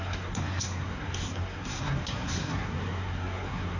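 A hand wrench clinking and clicking against metal fittings at a motorcycle's rear brake linkage: several short, sharp metal clicks, bunched in the first half, over a steady low hum.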